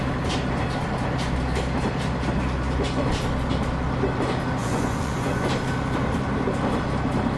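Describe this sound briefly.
Diesel railcar running on the Kitakami Line, heard from inside the passenger cabin: a steady rumble of wheels on the rails with irregular clicks from the track.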